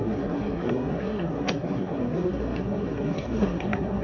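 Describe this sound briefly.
A person chewing a bite of potato chip cookie, with scattered faint crackly clicks, over a steady background hum.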